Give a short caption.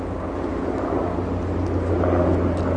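A steady engine drone.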